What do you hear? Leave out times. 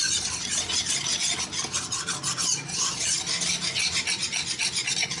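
Metal wire whisk beating a thick yogurt-and-gram-flour batter in a black non-stick pan, a continuous run of quick scraping, rasping strokes of the wires against the pan.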